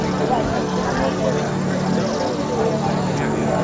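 Outdoor background of faint, indistinct voices over a steady low drone.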